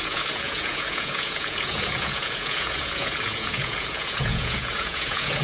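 Pieces of dove frying in hot oil in a pot: a steady sizzling hiss.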